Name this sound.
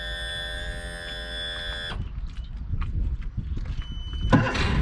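outboard motor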